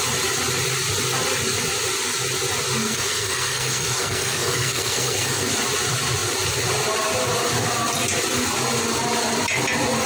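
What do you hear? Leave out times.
Steady sizzling hiss of cut potatoes, cauliflower, flat beans and onion cooking in oil in a karahi over a gas burner, with a few small ticks now and then.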